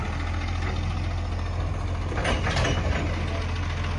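Automated side-loader recycling truck's diesel engine idling with a steady low hum. About two seconds in comes a brief loud clatter with a hiss.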